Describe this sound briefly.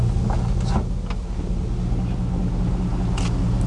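Chevrolet Silverado's 4.8-litre V8 running steadily through a new stainless steel resonator muffler with a built-in H-pipe. Footsteps crunch over leaves and gravel, with scuffs and clicks close to the microphone.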